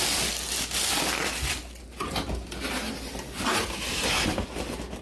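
Packaging crinkling and rustling in irregular bursts as plastic wrap and the cardboard box of a ring light kit are handled and parts are pulled out.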